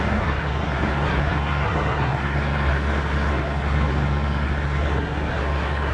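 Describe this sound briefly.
Diesel engine of a Wacker Neuson 8003 compact excavator running steadily while the boom and bucket are worked, with a few short sharp knocks.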